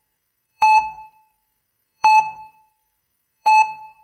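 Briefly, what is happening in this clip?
Heart rate monitor beeping.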